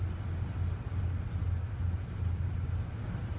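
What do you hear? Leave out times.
Steady low engine rumble with a faint haze of traffic noise, holding even throughout with no distinct events.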